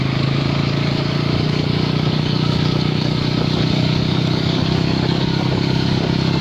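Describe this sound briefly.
Motorcycle engine running at a steady speed while riding, over road and wind noise.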